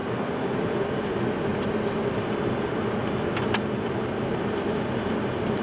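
Steady flight-deck noise of a Boeing 737-200 in flight on approach: a rushing hiss of air with a low hum underneath, and a faint click a little past halfway.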